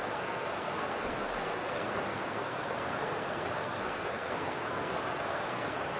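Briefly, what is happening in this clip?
Shallow stream water rushing steadily over rocks, an even hiss with no breaks or splashes standing out.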